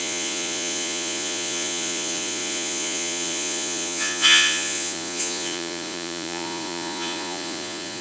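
Mini CNC wood lathe running with a steady motor hum and whine. A sharp knock comes about four and a half seconds in and lighter clicks follow, and the main hum fades out near the end.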